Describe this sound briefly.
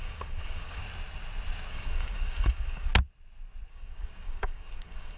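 Wind buffeting a mountain bike's action-camera microphone as the bike rolls fast down a dirt singletrack, a steady low rumble.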